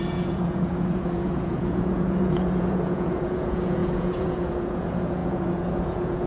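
Diesel freight locomotive approaching at the head of a double-stack container train, its engine running with a steady low drone over the rumble of the train.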